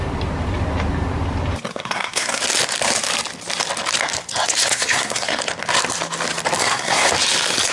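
A low steady rumble for about the first two seconds, then dense, continuous crinkling and rustling of paper and plastic packaging as a box of cosmetics is unpacked by hand.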